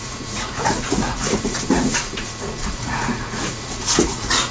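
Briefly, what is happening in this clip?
Two dogs play-fighting on a carpeted floor.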